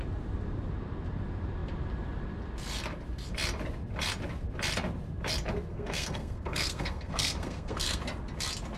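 Ratchet wrench tightening the nuts and bolts that hold a rooftop unit's condenser fan assembly together. About two and a half seconds in it starts clicking in quick, even strokes, two or three a second, and keeps on until near the end, over a steady low rumble.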